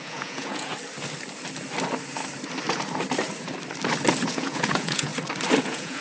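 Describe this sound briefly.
Yeti SB4.5 mountain bike riding over rocky dirt singletrack: steady tyre noise on dirt and rock.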